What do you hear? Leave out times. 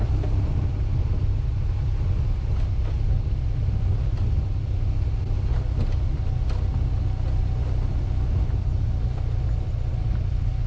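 BMW R1200GS boxer-twin motorcycle engine running at low speed, heard on board as the bike crawls down a rocky dirt track, with a steady low rumble and a few knocks from the rough ground.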